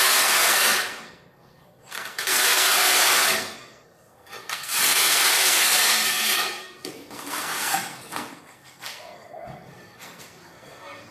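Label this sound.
trowel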